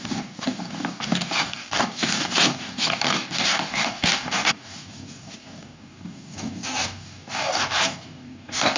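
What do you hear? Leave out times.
Black felt-tip marker scratching across the brown paper wrapping of a package as words are written out in quick, rasping strokes.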